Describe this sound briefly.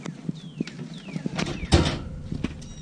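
Scattered small clicks and knocks of parts and tools being handled during an oil-filter change.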